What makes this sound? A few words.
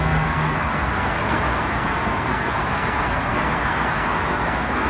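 traffic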